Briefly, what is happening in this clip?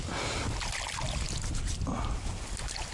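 Water sloshing and splashing at the water's edge, over a steady low rumble.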